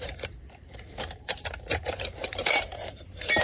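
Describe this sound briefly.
Hurricane lantern's metal and glass parts being handled and taken apart on a wooden tabletop: irregular clicks, clinks and scrapes.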